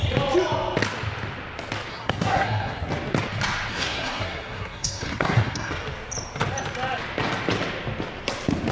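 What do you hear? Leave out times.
Ball hockey in a gymnasium: hockey sticks and the ball knocking sharply against each other and the hardwood floor, over and over at an uneven rhythm. Players' shouts and calls come in between.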